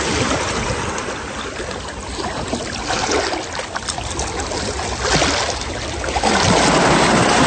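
Small sea waves washing and lapping over rocks at the shoreline, with some wind, growing louder about two-thirds of the way in.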